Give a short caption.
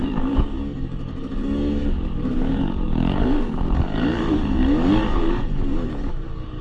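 Yamaha YZ250X two-stroke single-cylinder dirt-bike engine under load on trail, its pitch rising and falling over and over as the throttle is worked on and off.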